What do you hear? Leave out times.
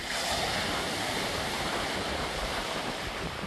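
Sea waves breaking and washing over the rocky shore.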